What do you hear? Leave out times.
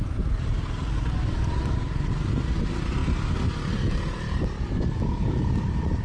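Wind buffeting the microphone in uneven gusts.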